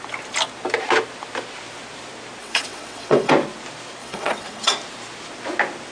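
About half a dozen separate kitchenware knocks and clicks, the loudest pair just past the middle: utensils and a spoon handled against an enamelled metal pot of milk as stirring begins.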